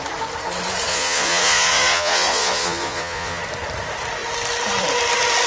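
Radio-controlled model racing hydroplanes running at speed, a steady distant engine buzz that dips a little in the middle and swells again near the end.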